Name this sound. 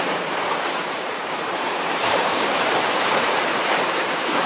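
waves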